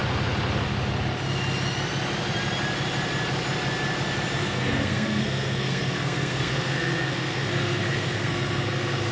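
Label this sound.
diesel truck engine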